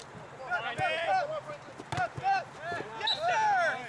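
Soccer players shouting and calling to each other on the field, several voices overlapping, with one sharp thud about two seconds in.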